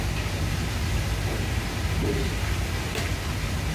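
A dropped raw egg landing at the muddy water's edge with a single short, sharp tap about three seconds in, cracking its shell on impact.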